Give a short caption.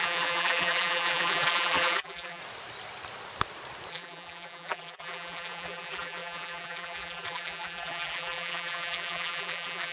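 Floodwater rushing across a road surface: a steady hiss of flowing water.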